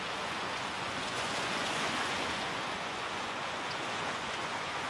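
Ocean surf washing against a rocky shore, a steady rush that swells slightly about two seconds in.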